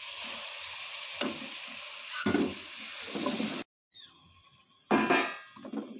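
Curry sizzling in an aluminium pot on the stove, with a wooden spoon scraping and stirring through it. The sizzle cuts off suddenly about halfway through, and then come quieter scrapes and a louder clatter as the spoon stirs the kachnar buds into the pot.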